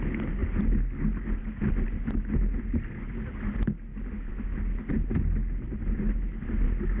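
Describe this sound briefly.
Whitewater roaring and splashing around a kayak in a big rapid, heard from a camera mounted on the boat's bow, dull and heavy in the low end. A few short sharp splashes stand out from the steady rush.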